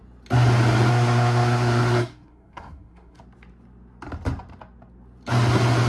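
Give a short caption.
Personal bullet-style blender (La Rêveuse) puréeing chunks of raw chicken breast, potato, eggs, onion and garlic into a smooth batter. The motor runs in bursts.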